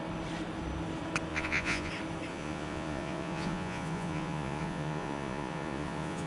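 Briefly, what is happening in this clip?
Steady machine hum of a Hyundai Wia HD2200Y CNC turning centre, powered up and running.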